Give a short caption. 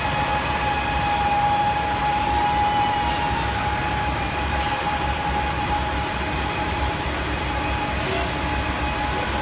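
Steady city street noise of buses and traffic on a wet road, with a city bus's engine running at the curb and a constant high whine running through it.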